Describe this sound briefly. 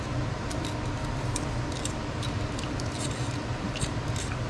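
Light metallic clicks and scrapes of a steel feeler gauge worked between the rocker arms and valve stems of a Honda B18B1 valvetrain while the valve clearance is checked. The clicks come irregularly, over a steady low hum.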